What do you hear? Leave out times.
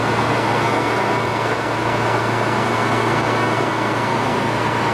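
Circular sawmill running with no log in the cut: the power unit and spinning blade give a steady, even drone with a strong low hum that does not change.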